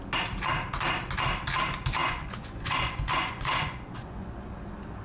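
Chef's knife slicing through crisp green onion onto a wooden cutting board. About ten quick cuts in two runs, with a short pause between them; the chopping stops well before the end.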